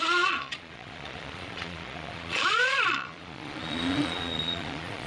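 Pneumatic impact wrench run in two short bursts on the main bearing cap bolts of a Mitsubishi 4D56 diesel engine block, its whine rising and falling each time.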